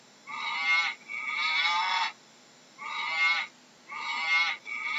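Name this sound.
animal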